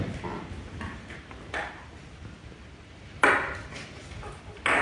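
Plastic draw capsules being handled over a glass bowl: a few short, sharp clicks and knocks, the loudest about three and a half seconds in.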